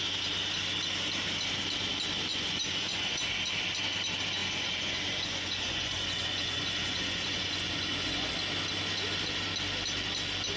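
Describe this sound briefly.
Edge milling machine with a single milling head running steadily as it mills the edge of a steel plate, a constant machine hum.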